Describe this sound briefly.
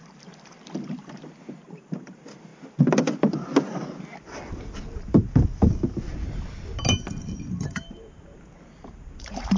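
Irregular knocks and water splashes in a small boat as a hooked fish is reeled in and landed on spinning tackle.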